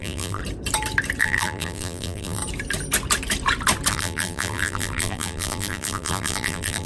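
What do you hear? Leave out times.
Wire whisk beating milk, egg and oil in a bowl: fast, continuous clicking and scraping of the wires against the bowl.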